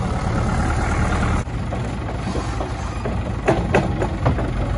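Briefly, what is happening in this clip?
John Deere tractor diesel engines running, one a 2040S pulling a muck spreader, another a front-loader tractor working a muck heap.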